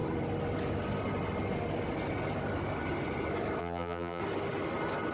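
Steady drone of running machinery, a constant noise with a few faint steady tones in it.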